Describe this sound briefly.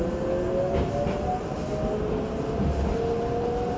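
Keisei 3600 series electric train (set 3668F) running, with a steady rumble of wheels on rail and some clacking over rail joints.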